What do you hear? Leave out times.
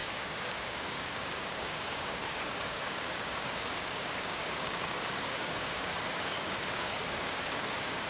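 Steady, dense rain sound, a rain ambience track that grows gradually louder.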